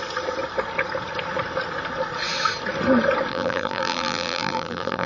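Scuba divers breathing through regulators underwater: a steady low hum with two bursts of exhaled bubbles, about two seconds in and again around three and a half seconds in.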